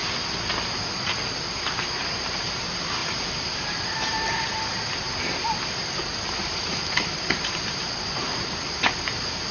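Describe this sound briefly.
Steady high-pitched drone of insects.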